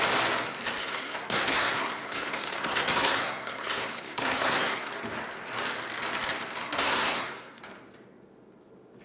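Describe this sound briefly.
Flat glass decorative gems rubbed and shuffled together by hand on a wooden tabletop.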